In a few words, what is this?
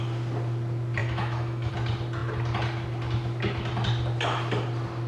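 handling noise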